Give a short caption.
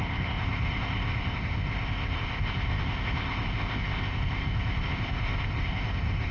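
BMW motorcycle engine running under way, mixed with wind and road noise on a bike-mounted camera.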